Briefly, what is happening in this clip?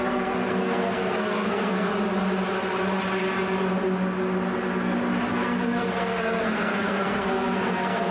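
Racing pickup trucks running at speed on an oval, several engines heard at once, their pitches sliding slowly up and down as the pack passes and goes round.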